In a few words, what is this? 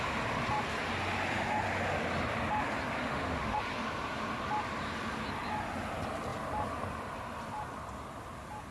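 traffic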